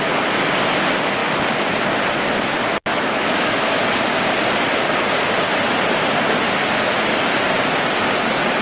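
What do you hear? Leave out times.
Heavy rain pouring down in a steady, dense hiss.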